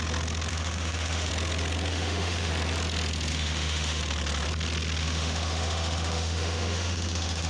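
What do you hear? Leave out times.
Rayco RG50 stump grinder's engine running steadily under load as its toothed cutter wheel grinds through a maple stump below ground level, with a continuous hiss of wood chips being thrown.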